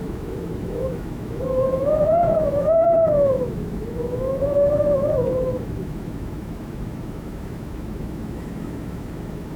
Soundscapes > Other
Wind from Inside Tent